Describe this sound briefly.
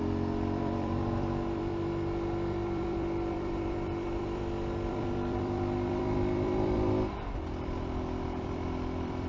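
F.B Mondial Pagani 300 motorcycle engine pulling steadily under throttle with its note rising slightly.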